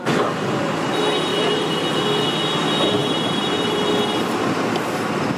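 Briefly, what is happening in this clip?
Steady road traffic with vehicle horns sounding repeatedly.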